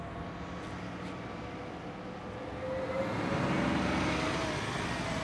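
Charter coach bus driving past close by, its engine and tyre noise swelling to its loudest about four seconds in, then easing off.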